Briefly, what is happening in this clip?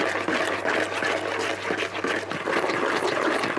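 A steady low hum with two short knocks.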